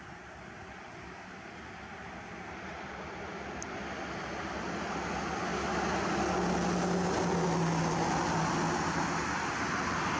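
Road traffic noise from passing cars, building up over the first six seconds and then holding steady, with a low engine hum that dips slightly in pitch partway through.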